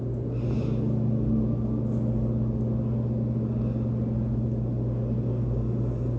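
A steady low hum, with a fainter second tone just above it that fades out about five seconds in.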